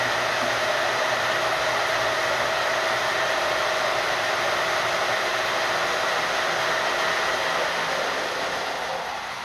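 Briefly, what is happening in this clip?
Water gushing from a hose into a plastic drum, driven by a stainless centrifugal pump on a variable-frequency drive.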